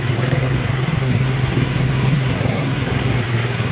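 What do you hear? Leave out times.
A small vehicle engine running steadily on the move, a low even drone over wind and road noise.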